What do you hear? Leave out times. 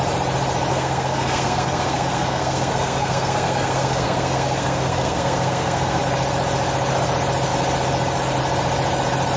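Hydraulic power unit of a vertical clothing baler: a steady hum.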